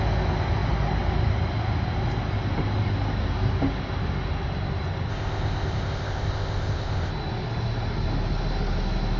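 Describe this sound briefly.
Trenord ATR 125 diesel multiple unit pulling out slowly.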